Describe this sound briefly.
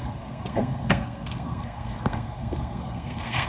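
Close-up eating sounds: a person chewing grilled chicken and rice eaten by hand.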